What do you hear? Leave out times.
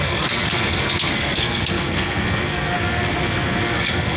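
Automatic car wash equipment running: a steady rumble and hiss with scattered light knocks and ticks.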